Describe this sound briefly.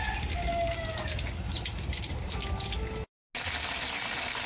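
Chicken pieces deep-frying in hot oil in a wok: a steady sizzle with scattered pops.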